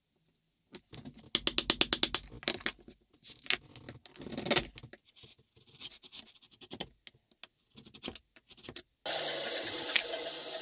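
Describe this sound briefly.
Hand tools working a hornbeam plane wedge: bouts of scraping strokes separated by pauses, some with a fast, rattling tick to them.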